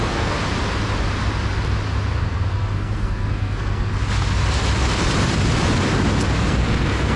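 Small waves breaking and washing up a sandy beach, with wind buffeting the microphone as a steady low rumble. The wash of the surf swells louder about three and a half seconds in.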